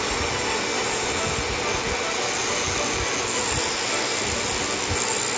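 Tattoo machine running steadily while lining a tattoo: a continuous, even mechanical buzz.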